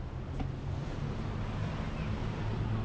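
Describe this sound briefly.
Wind rushing over the microphone.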